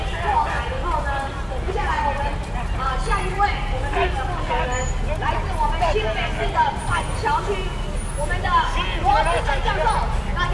Ketagalan Boulevard, Taipei - Ketagalan Boulevard
Ketagalan Boulevard, Distant election propaganda speeches, Rode NT4+Zoom H4n
中正區 (Zhongzheng), 台北市 (Taipei City), 中華民國, 10 December